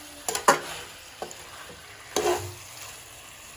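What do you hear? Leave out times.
Chicken pieces frying in masala in a metal kadhai, sizzling while a flat metal spatula stirs them, scraping and clinking against the pan.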